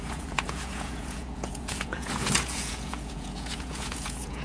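Paper pages and envelope pockets of a handmade journal being handled and turned: soft scattered rustles and light taps, with a brief louder rustle about halfway and another near the end, over a low steady hum.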